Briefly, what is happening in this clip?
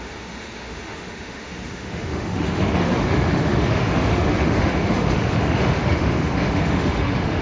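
Gypsum board production line machinery running: a steady mechanical rumble of roller conveyors and moving boards.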